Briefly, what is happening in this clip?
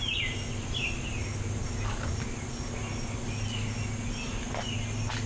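Outdoor ambience.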